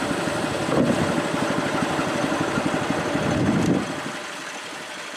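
Small gasoline engine running steadily, with a dense mechanical hum, then cutting off abruptly near the end.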